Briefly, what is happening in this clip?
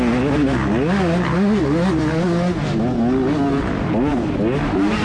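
125cc racing dirt bike engines revving hard, their pitch rising and falling over and over as the throttle is opened and closed.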